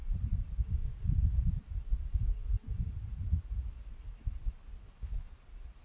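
Wind buffeting the camera microphone on an exposed mountain summit: an uneven low rumble that gusts up and down.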